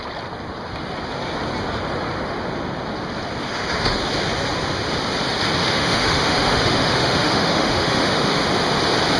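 Ocean surf in shallow water: the steady rush and hiss of breaking waves and foaming whitewater. It grows louder about three and a half seconds in as a broken wave rolls in close.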